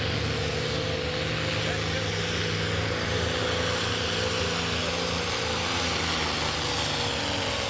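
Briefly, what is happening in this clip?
John Deere pulling tractor's engine running hard under load as it drags a weight-transfer sled, a steady loud note throughout.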